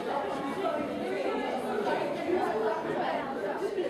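Indistinct chatter of several voices overlapping, with the echo of a large room.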